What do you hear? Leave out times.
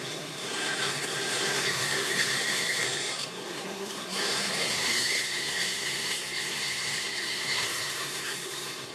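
Bandsaw running with its blade cutting curves through a thick wooden block, a steady whine under the rasp of the cut, which rises and falls as the wood is fed, with a few brief lulls.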